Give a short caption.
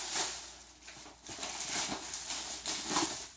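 Black plastic bag wrapping being cut and torn off a cardboard box: crinkling and rustling in irregular bursts.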